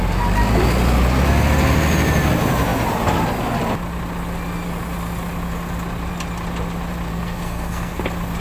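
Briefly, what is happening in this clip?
Diesel wheel loader loading a dump truck.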